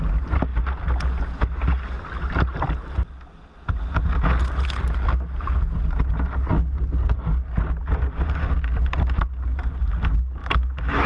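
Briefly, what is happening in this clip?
Sea water splashing and rushing against a sea kayak's bow as it is paddled through breaking surf, heard close up, with many short splashes over a steady low rumble.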